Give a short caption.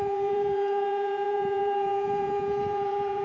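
Conch shell (shankha) blown in one long, steady, loud note.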